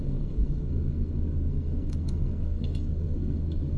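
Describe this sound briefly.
A drinking glass clinks and knocks several times.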